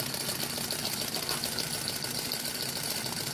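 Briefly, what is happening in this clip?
Small model Stirling engine running with a fast, even mechanical ticking clatter. The owner thinks it is about to stop as its alcohol burner runs low.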